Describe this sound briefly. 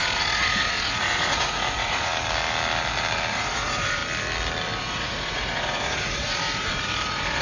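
Premier One electric sheep-shearing clippers running steadily as they cut through a ram's fleece.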